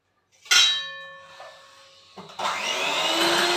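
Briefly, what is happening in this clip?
Electric hand mixer beating chocolate cake batter in a bowl.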